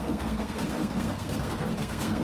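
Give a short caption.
Traditional stone grinding mill in operation: the wooden gearing and millstones run with a steady low rumble and a continuous fast rattle, the kind the vibrating feed shoe under the grain hopper makes.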